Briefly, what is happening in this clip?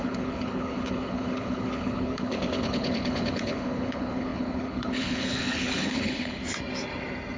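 Heng Long RC M1A2 Abrams model tank running over loose dirt: a steady hum from its drive motors and gearboxes.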